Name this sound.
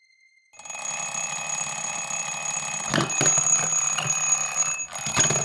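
ringing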